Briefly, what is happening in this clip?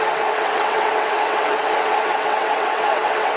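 Metal lathe running steadily with a carbide turning insert cutting an AMg3 aluminium-magnesium alloy bar: an even machine noise with two steady whining tones from the drive.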